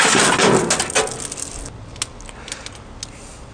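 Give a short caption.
Lit lump charcoal poured from a metal chimney starter into a thin-steel offset smoker firebox.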